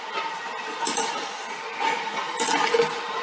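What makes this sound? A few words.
computer keyboard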